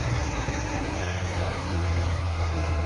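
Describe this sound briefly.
Two Belarus tractors' diesel engines running under heavy load, hitched in tandem to tow a loaded truck, with a low, steady engine note.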